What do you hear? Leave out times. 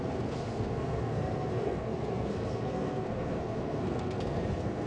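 Diesel locomotive engine running steadily under its long hood, with wheels rolling on the track, heard close up from the cab.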